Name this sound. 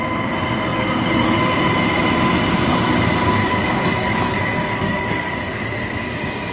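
train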